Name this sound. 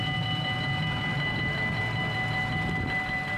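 crossing bells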